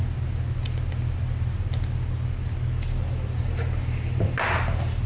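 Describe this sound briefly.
Small clicks and taps of handling an iPhone 6 display assembly and its small metal bracket with a tool.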